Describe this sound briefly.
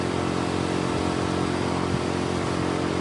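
Pressure washer's engine running steadily under the hiss of water spraying from the wand.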